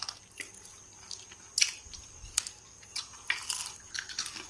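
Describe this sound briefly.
Close-up chewing and biting of battered, deep-fried chicken pakora, with irregular crunches and mouth clicks.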